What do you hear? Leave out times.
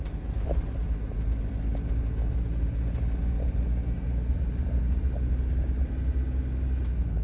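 Motorhome driving through town, heard from inside the cab.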